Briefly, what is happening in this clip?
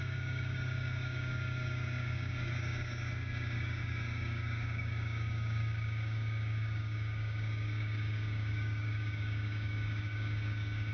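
A vehicle running at speed around a race circuit, heard from a low onboard mount: a loud, steady low drone of engine and road noise, with fainter higher tones that dip slowly and rise again and no sharp changes in revs.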